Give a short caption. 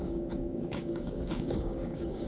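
Trading cards being handled: scattered soft clicks and short rustles as the cards slide and tap against each other in the hands, over a faint steady hum.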